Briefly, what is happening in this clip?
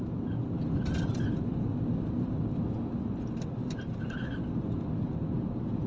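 Road noise of a moving car heard from inside the cabin.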